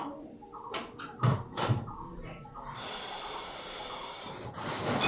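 A person breathing heavily, with two short, loud sounds close together about a second in.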